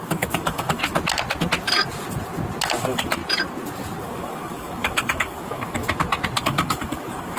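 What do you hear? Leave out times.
Small cobbler's hammer tapping the leather upper of a Peshawari chappal against its sole on a stone block, in quick runs of light taps separated by short pauses.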